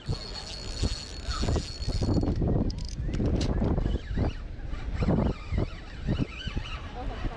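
Spinning reel whirring for about two seconds near the start while a hooked Spanish mackerel is fought on the rod, then reeling, over a steady rumble of wind on the microphone.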